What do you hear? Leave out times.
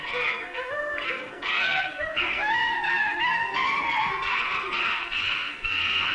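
Young chimpanzees giving a near-continuous string of high-pitched, wavering, overlapping calls: distress calls while separated from their companion.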